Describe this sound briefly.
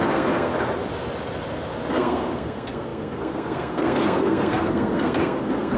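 Heavy hydraulic excavator engine running steadily under load, with irregular loud crunching and scraping bursts of demolition: concrete and metal being broken and dragged.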